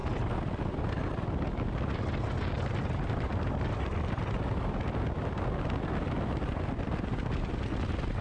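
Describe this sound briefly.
Steady wind rush buffeting the camera microphone of a Daelim Daystar motorcycle riding at road speed, with the bike's running and road noise mixed in beneath it.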